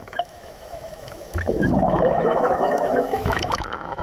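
Water gurgling and bubbling against the camera, swelling loud about one and a half seconds in for a couple of seconds, with a few sharp clicks, then cutting off abruptly.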